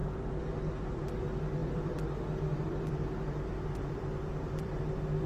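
Steady low hum with a faint hiss: room tone and background noise of a webcam microphone, with no speech.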